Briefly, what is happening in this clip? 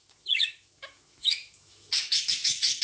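Budgerigar warbling: phrase after phrase of rapid, chattering clicks and chirps, broken by short pauses.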